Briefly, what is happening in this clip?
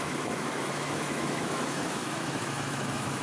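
Small motorcycle engine of a Philippine tricycle running steadily while cruising, heard from inside the sidecar, with wind and road noise mixed in.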